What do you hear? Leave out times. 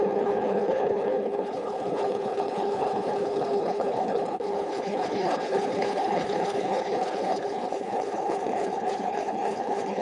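Electric ice cream maker running, its motor turning the paddle through the sherbet mix with a steady mechanical hum.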